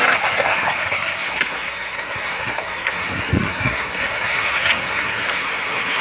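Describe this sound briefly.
Water rushing and splashing among rocks, rising and falling in strength, with a few knocks of the camera being handled against the stones.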